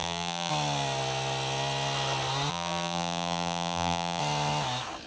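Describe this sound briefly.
Gas chainsaw running at full throttle, cutting through a rack of stacked sawmill scrap boards, its engine note dipping each time the chain bogs in the wood.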